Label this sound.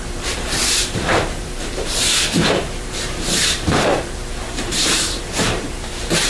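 uniform fabric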